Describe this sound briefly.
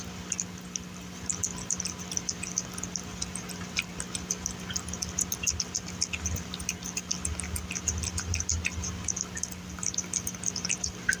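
A cat chewing wet food (seared salmon with spinach) from a shallow bowl.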